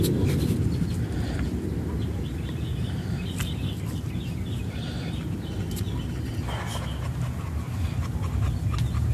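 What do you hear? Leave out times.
Adult bully-breed dog panting while a tri-colour puppy plays at its face, with soft scuffling and clicks, over a steady low rumble.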